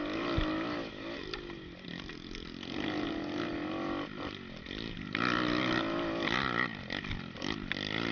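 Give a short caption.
Pit bike engine being ridden, revving up and down with the throttle, its pitch rising and falling over and over, with a few sharp knocks.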